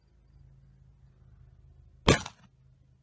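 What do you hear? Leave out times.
Three shots from a Colt 1851 Navy-pattern .36 percussion revolver loaded with black powder, each a sharp, loud crack with a short echo.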